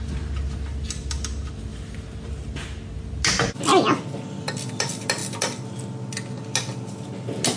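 Hand wrench clinking against the exhaust pipe bolts and metal of a 1992 Honda Accord's exhaust while loosening them: irregular metallic clicks and taps.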